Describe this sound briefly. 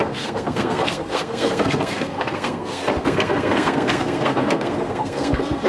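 A heavy black cabinet being shoved and manhandled across a stone path by several people: a continuous clatter of repeated knocks, bumps and scraping.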